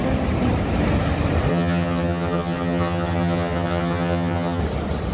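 Sea surf breaking and washing over boulders and pebbles as a loud, steady rush, with a deep rumble of strong wind buffeting the microphone.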